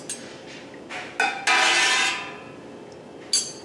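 A metal ladle and knife knocking and scraping against a large stainless steel stockpot while cheese curds are stirred in the whey. There is a sharp clink, then a louder metallic ring that lasts about half a second and fades, and another clink near the end.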